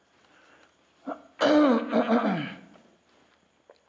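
A man clearing his throat close to the microphone: a brief catch a little over a second in, then one louder, voiced clearing of about a second.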